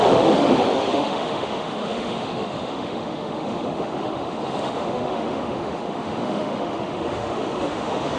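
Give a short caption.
Small sea waves washing in and out on a slipway and rocky shore.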